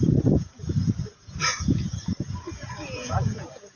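Onlookers talking close to the microphone, overlapping voices in indistinct chatter.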